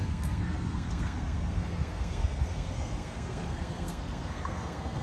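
Outdoor ambience: a steady low rumble of wind on the microphone, with a few faint ticks.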